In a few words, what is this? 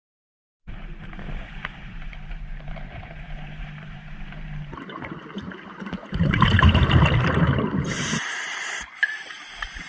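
scuba breathing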